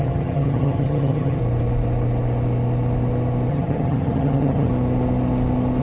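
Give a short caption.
Vehicle engine and road drone heard from inside the cab while cruising at highway speed.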